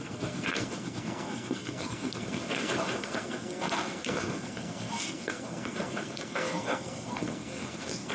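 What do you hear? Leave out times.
Crayons scratching across paper, with scattered light taps and clicks as crayons are handled and set down.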